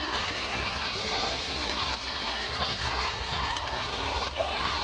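Water trickling and splashing steadily over the artificial rock of a small tabletop decorative waterfall fountain, with a steady low hum underneath.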